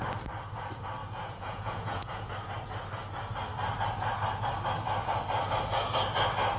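G scale model train, a small tank engine pulling coaches, running on the layout's track with a steady low hum and a fast, even, rhythmic clatter, growing louder over the second half as the train comes close.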